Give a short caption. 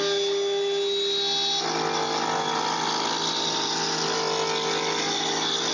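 CNC wood router spindle running with a steady whine as its bit mills the edge of a curved wooden shell.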